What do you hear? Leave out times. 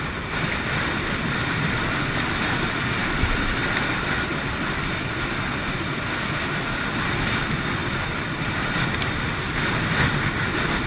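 Wind rushing over a helmet-mounted camera on a moving motorcycle, a 2011 Honda VFR800 VTEC, with a low steady engine hum underneath.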